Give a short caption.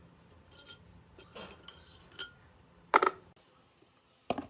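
Metal clinking, scraping and knocking as the rusted spindle, cone pulley and gears of an antique lathe headstock are worked apart by hand.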